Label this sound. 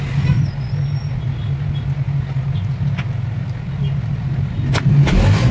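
traffic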